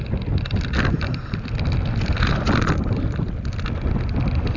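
Wind buffeting the microphone over the rumble of a mountain bike's knobbly tyres rolling down a rough dirt track, with many short clicks and rattles.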